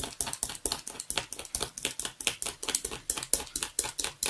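Craft knife blade scoring through paper into a diamond painting canvas in quick short strokes, about five or six faint scratchy ticks a second. The scoring cuts little slits so trapped air can escape from a bubble or crease in the canvas.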